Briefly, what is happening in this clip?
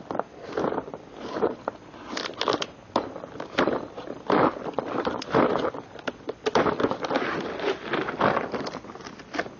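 Rigid clear plastic clamshell packaging crackling and snapping as it is cut open with a utility knife and bent apart, in irregular bursts of crinkles and clicks.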